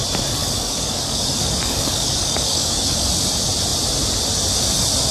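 Steady high-pitched chorus of cicadas, with a low rumble underneath and a few faint ticks.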